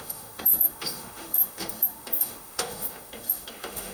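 Two black knobs being unscrewed by hand from the stainless steel firebox door of a wood-fired hot tub: a run of small, irregular clicks and scrapes as the threads turn.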